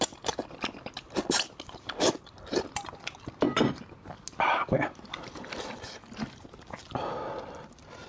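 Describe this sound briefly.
Close-miked eating of braised fish: chewing, biting and sucking at the flesh, with many quick wet clicks and bursts of crunching throughout.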